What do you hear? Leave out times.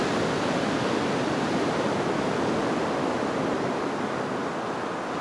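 Ocean surf breaking and washing up a sandy beach: a continuous rushing wash that swells and eases slowly as each wave comes in.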